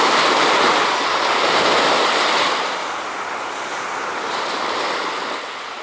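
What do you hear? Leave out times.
Sea waves washing ashore.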